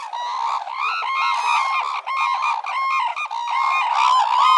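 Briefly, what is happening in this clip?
A flock of red-crowned cranes calling.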